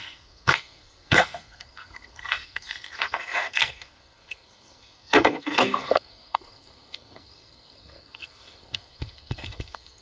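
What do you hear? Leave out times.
Bamboo being chopped.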